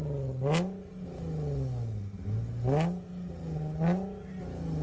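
Nissan 370Z's 3.7-litre VQ V6 revved while standing still, through a single-exit titanium exhaust that is not resonated. It is blipped about three times, near the start, around three seconds in and about a second later, with a sharp crack at the top of each rev, then settles back down.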